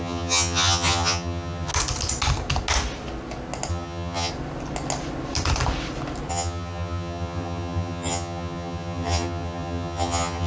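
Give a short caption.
Computer keyboard keystrokes and mouse clicks, faint and scattered, coming in short clusters with pauses between, over a low steady hum.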